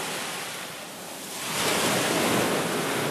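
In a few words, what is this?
ocean waves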